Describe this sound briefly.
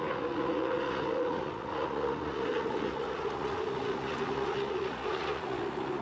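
Unlimited hydroplane's turbine engine running at speed.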